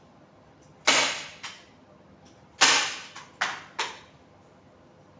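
Hand staple gun fired five times, fixing the new fabric cover to the bed base: two loud snaps about two seconds apart, with lighter shots after each.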